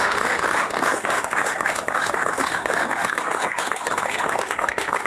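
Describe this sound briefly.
Audience applauding: loud, steady clapping from a roomful of people.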